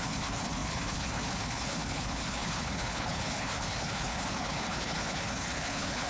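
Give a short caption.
Combine harvester running steadily while cutting and threshing soybeans, a constant engine and machinery drone.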